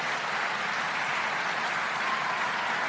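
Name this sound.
applause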